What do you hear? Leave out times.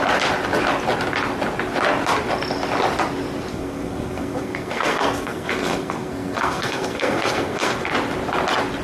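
Foil-lined plastic snack pouch crinkling and rustling in irregular bursts as it is picked up and turned in the hands.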